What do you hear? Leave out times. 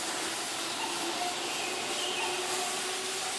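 Keihan electric commuter train pulling out along the platform, picking up speed. Its traction motors whine in several tones that slowly rise in pitch, over steady wheel and running noise.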